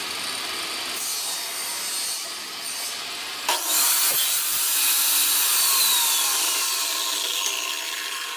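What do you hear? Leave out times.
Table saw ripping a thin strip off a wooden board, the blade's noise loud and steady.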